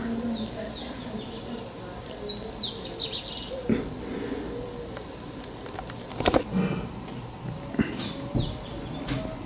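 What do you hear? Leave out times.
Outdoor natural ambience.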